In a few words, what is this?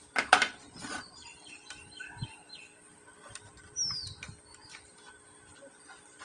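birds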